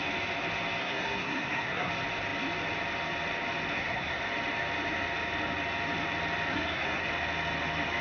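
FDM 3D printer printing: a steady whir from its fans, with the stepper motors humming underneath and changing pitch every second or two as the print head changes moves.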